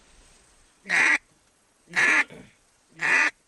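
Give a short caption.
Mallard duck call blown by a hunter to work incoming ducks. There are two quacks.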